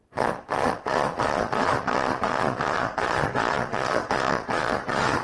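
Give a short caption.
Cordless impact driver hammering nuts down onto the stainless bow-eye studs from inside the hull, in two long runs of rapid, even strikes with a short pause between, after a few quiet knocks. It is run in a slow start-and-stop way because stainless threads tend to gall.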